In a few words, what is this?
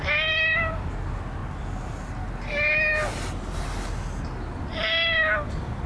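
cat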